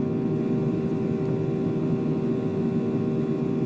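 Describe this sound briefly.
Steady cabin drone of a Boeing 737-900 at climb power, from its CFM56-7 turbofan engines and the rushing air outside the fuselage, heard from a window seat over the wing.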